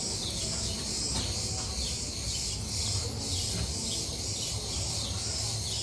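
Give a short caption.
Outdoor insect chorus.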